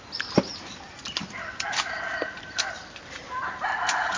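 A rooster crowing twice, the second crow longer and louder, with sharp clicks and taps as star gooseberries are plucked from the branch and dropped into a mortar; the loudest tap comes about half a second in.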